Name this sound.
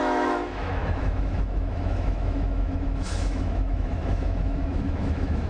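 freight train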